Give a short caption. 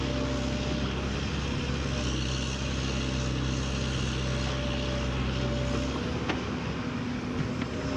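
Liebherr 900 Litronic excavator's diesel engine running steadily, its pitch shifting a few times as the boom works.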